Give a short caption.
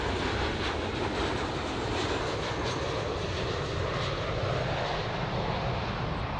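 Boeing 737-800 jet airliner's CFM56-7 turbofan engines on landing approach.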